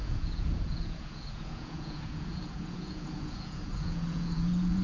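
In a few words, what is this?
insect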